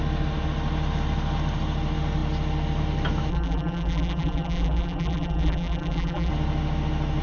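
A machine running steadily with an even, unchanging hum and low rumble; a faint tick about three seconds in.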